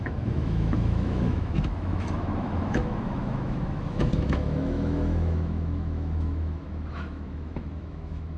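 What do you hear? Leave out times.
A steady low mechanical rumble runs underneath.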